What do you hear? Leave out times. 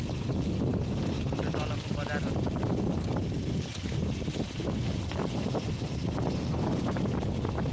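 Wind blowing across the microphone: a loud, steady low rumble with irregular buffeting.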